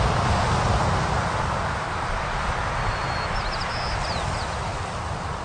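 Sea waves washing on a shore: a steady rushing that swells at the start and slowly eases off. About halfway through, a small bird gives a brief run of high chirps.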